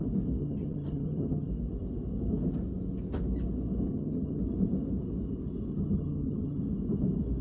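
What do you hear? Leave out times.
KTX-Eum electric train heard from inside the passenger cabin at speed: a steady low rolling rumble, with scattered faint clicks and a thin steady high whine.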